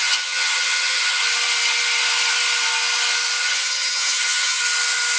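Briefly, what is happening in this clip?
Bandsaw running and cutting through a thick board, with a steady whine over the noise of the cut.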